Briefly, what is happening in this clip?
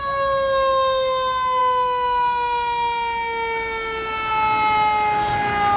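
Fire truck siren wailing.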